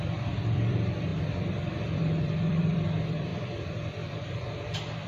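Steady low mechanical hum with hiss, swelling a little about one second and again two to three seconds in, and a single sharp click about five seconds in.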